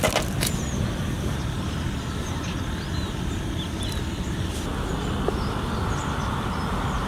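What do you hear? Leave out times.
Outdoor ambience.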